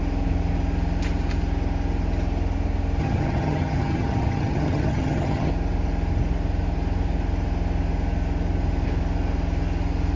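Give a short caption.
An engine idling steadily.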